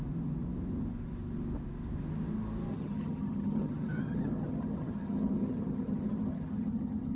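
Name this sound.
boat engine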